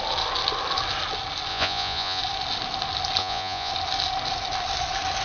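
Propane camp stove burner hissing steadily with a faint steady hum, and a few light clicks.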